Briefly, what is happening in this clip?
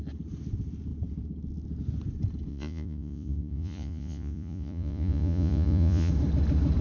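A low rumble with a few sharp clicks.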